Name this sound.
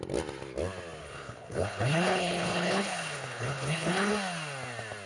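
chainsaw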